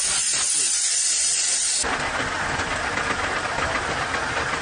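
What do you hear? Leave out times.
Gas torch hissing steadily as it heats a steel gear held in a lathe chuck.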